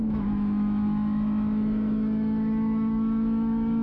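Acura RSX-S race car's four-cylinder engine heard from inside the cockpit, running steadily at high revs; its pitch dips slightly about a quarter second in and then holds level.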